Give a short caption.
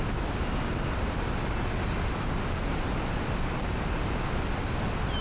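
Birds chirping.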